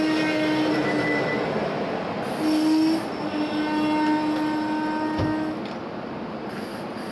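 SEPTA Silverliner V electric commuter train rolling slowly into the station, its running noise carrying a steady whine as it slows. The whine swells briefly about three seconds in and stops a little before six seconds, with a single knock just before it ends.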